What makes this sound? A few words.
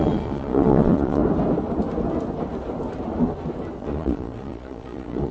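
thunder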